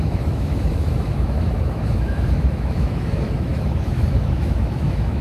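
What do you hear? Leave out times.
Wind buffeting the microphone: a steady, fluttering low rumble with a rushing hiss above it.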